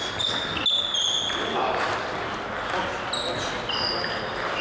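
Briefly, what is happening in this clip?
Table tennis ball being played in rallies: short sharp pings and clicks as it strikes the bats and the table, coming in irregular runs throughout.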